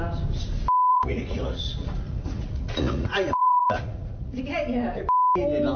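A man talking, with three short, steady censor beeps blanking out his words about one, three and a half, and five and a half seconds in.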